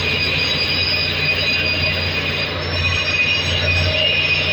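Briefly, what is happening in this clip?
Handheld angle grinder grinding steadily on the metal of a cracked main-engine exhaust valve housing, with a high metallic whine that holds without a break.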